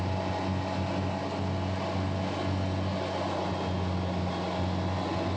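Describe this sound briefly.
Polaris RZR side-by-side driving along a paved road: its engine and drivetrain run with a steady low drone.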